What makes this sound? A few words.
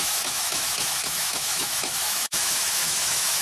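knocking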